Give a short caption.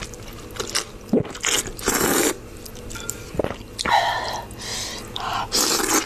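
Glass noodles being slurped from a bowl of spicy broth, heard close to a clip-on microphone: several long wet slurps, with many short wet chewing clicks between them.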